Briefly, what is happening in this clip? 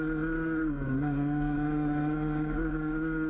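Enduro dirt bike engine running steadily under way.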